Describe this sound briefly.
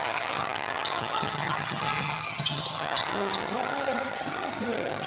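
Basketball game sound in a gymnasium: a basketball bouncing on the hardwood floor amid indistinct crowd and player voices.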